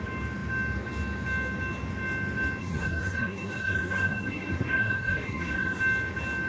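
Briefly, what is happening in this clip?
Freight train of loaded covered hopper cars rolling through a grade crossing: a steady rumble with rhythmic clacking as the wheels cross the rail joints. Through it runs a steady, ringing, repeating tone from the crossing warning bell.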